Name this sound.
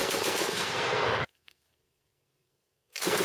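machine gun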